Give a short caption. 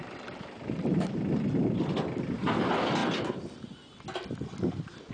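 Car engine running as a small station wagon drives slowly over wooden plank ramps.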